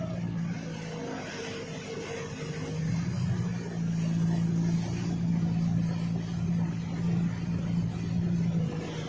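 Motorboat engine running at a steady pitch as the boat moves through floodwater, with a wash of water noise.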